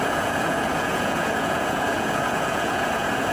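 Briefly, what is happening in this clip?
Planet X Jobsworth X2 gas canister stove burning steadily with the gas turned up as it heats a pot of water: a constant, even hiss.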